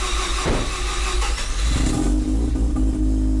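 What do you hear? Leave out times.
Mazda RX-7 FD's built street-port single-turbo rotary engine running.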